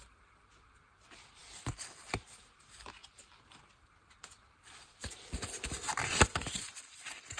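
Trading cards and their packs being handled: faint scattered clicks, then a denser run of crinkly rustling and card clicks near the end.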